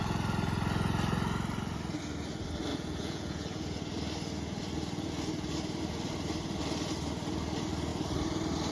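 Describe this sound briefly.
Craftsman LT2000 riding lawn mower running with its blades cutting through tall timothy grass and clover.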